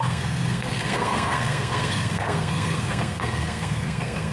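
Thin gravy sizzling in an aluminium kadhai over a gas flame, just after a splash of water has been added, while a steel spoon stirs it. The spoon clicks against the pan three times.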